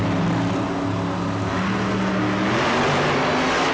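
Monster truck engines revving hard, the pitch shifting up and down, the sound getting harsher and fuller about halfway through.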